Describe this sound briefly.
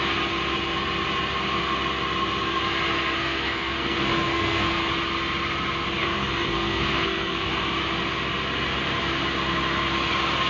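Sawmill band saw running steadily without cutting, a constant machine hum and hiss with a few steady tones.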